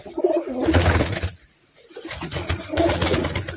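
Domestic pigeons cooing in their loft, three low coos of about a second each.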